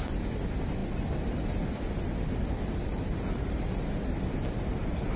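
Insects trilling: a steady, high-pitched pulsing buzz that carries on without a break, over a low, even background noise.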